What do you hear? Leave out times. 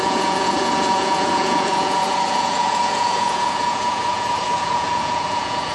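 Small flat-die feed pellet mill running under its electric motor, pressing feed into pellets: a steady mechanical hum with a constant whine.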